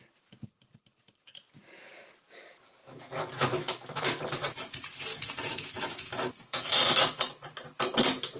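Gloved hands fitting a chrome bathtub overflow cover plate and its screws against the tub: scraping and rubbing with a few louder scuffs. Before that come a few faint clicks of a screw being handled in a pair of pliers.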